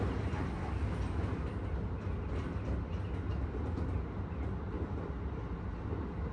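Keisei 3000-series electric train running, heard from inside the passenger car: a steady low rumble of wheels and running gear on the rails, easing slightly about four and a half seconds in.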